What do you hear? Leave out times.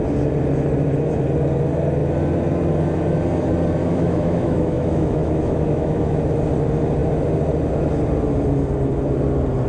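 Two-stroke snowmobile engine running steadily under way, its pitch wavering with the throttle.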